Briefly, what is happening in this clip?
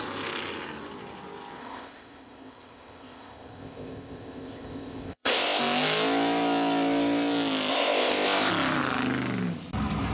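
Drag-race Mustangs at full throttle, one run after another: each engine climbs in pitch, drops at the gear changes and fades as the car pulls away down the strip.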